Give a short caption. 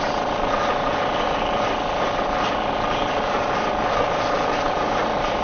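Belt-driven woodworking machinery running steadily with a hum of several held tones.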